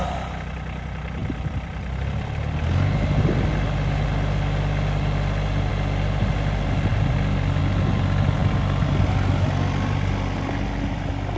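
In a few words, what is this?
tractor engine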